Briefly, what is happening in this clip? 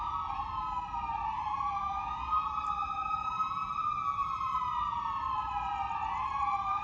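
Several CHP and sheriff's patrol car sirens wailing at once, their slow rising and falling sweeps overlapping out of step.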